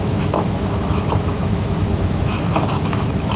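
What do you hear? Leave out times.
Pleated paper strip rustling and crinkling as it is squeezed and folded by hand: faint, irregular little crackles over a steady low hum.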